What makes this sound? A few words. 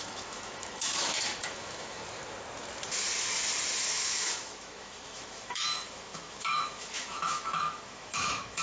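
blacksmith hammer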